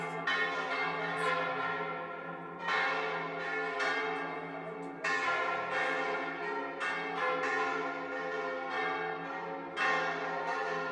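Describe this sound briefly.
Burgos Cathedral's church bells ringing a peal.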